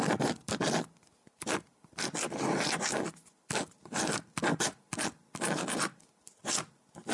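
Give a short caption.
Pen writing on paper.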